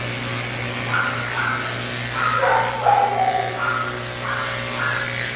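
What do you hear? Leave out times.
Cordless pet clippers running with a steady hum as they shave matted cat fur.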